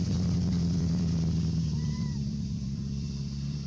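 A motor engine running steadily with a low, even drone, and a short high chirp about one and a half seconds in.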